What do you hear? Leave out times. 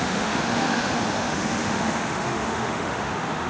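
Road traffic: cars passing on a multi-lane road, a steady rush of tyre and engine noise.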